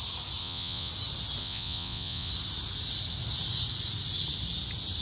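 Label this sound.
insects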